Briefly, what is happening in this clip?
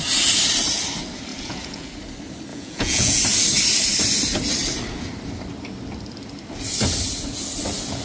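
Narrow-gauge steam locomotive hissing loudly as steam vents from around its cylinders.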